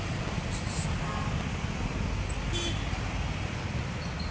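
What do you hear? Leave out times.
Street traffic ambience: a steady low rumble of passing vehicles, with short vehicle-horn toots now and then.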